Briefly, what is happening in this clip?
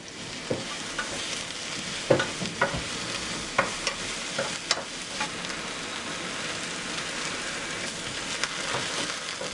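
Chopped onion sizzling in oil in a rectangular nonstick pan, stirred with a wooden spatula that now and then scrapes and taps against the pan.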